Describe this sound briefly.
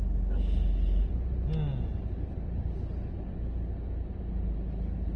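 Steady low road and engine rumble inside a car's cabin as it is driven.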